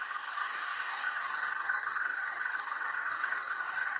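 Loksound 5 sound decoder in a model Sentinel diesel shunter playing its recorded engine idling steadily through the model's small speaker, with a steady hiss from the decoder's sanders sound function.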